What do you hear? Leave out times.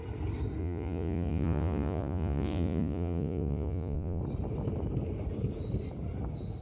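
Passenger train coaches rolling past close by, a steady heavy rumble of wheels on rail.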